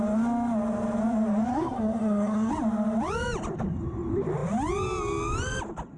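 Motors of a 5-inch FPV freestyle quadcopter (T-Motor F60 Pro IV 1750kv on 6S with Ethix P3 props) heard from its onboard camera: a steady whine with short throttle blips about once a second, then two long climbs in pitch as the throttle is punched, and a sharp dip in level near the end.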